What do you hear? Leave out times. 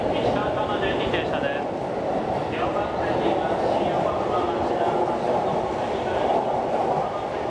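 JR East E233-1000 series electric commuter train pulling out of a station and running close past the platform, a continuous loud rolling rush of wheels and cars as it gathers speed.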